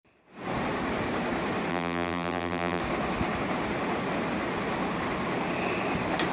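Steady loud hiss of noise from a low-quality phone recording, with one short sharp click near the end.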